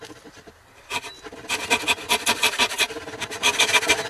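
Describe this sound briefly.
Japanese hand saw cutting through softwood timber in steady back-and-forth strokes, the rasping coming in several runs with lighter stretches between.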